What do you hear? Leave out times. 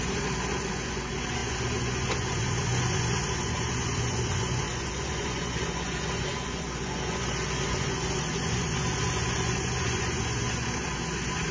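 Pressure washer running steadily under load, with the hiss of water jets spinning inside a flat surface cleaner as it is pushed over wet limestone paving.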